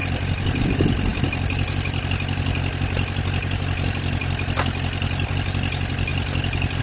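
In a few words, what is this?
tractor engine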